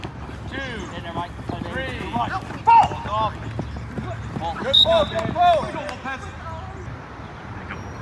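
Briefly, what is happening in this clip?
Flag football players shouting and calling out to each other across an open field.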